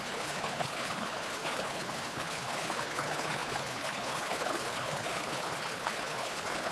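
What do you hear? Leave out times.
Mountain stream babbling, a steady, even rush of water that runs on without a break.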